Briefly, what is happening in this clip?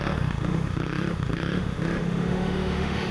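Dirt bike engines running and revving as several bikes ride past one after another, the engine pitch rising and falling with the throttle.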